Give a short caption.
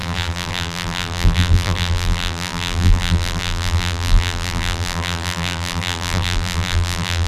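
Double-action hand pump, set to its double chamber, worked in repeated strokes to push air through a hose into an inflatable ring.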